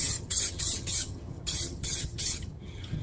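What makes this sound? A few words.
spray can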